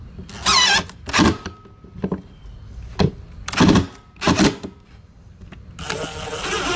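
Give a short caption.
Cordless drill driving screws to mount a bus bar on a plywood box wall. Several short trigger bursts of motor whine.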